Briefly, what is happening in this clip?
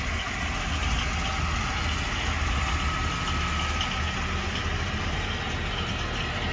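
Heavy earthmoving machine's diesel engine running steadily, its pitch dropping a little and later rising back.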